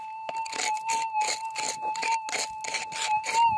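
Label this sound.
pick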